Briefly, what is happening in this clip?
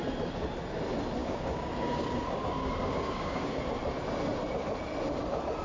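S-Bahn electric multiple unit pulling away from the platform, its traction motors whining in several tones that climb steadily in pitch as it gathers speed over the rumble of wheels on rail.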